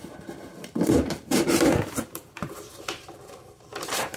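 Cardboard shipping box being opened by hand: short scraping rustles of cardboard flaps and paper, a cluster about a second in and another near the end.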